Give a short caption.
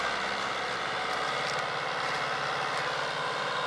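Old Fiat 640 tractor's four-cylinder diesel engine running steadily under load while hauling a heavily loaded sugarcane trolley, its pitch wavering slightly.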